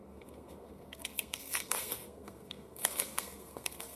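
Thin plastic film being peeled off and handled over an ice cream cup, crinkling and crackling in two short spells, about a second in and again about three seconds in.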